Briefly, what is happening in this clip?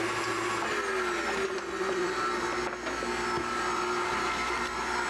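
KitchenAid stand mixer motor running steadily, beating pudding mix and milk in its steel bowl.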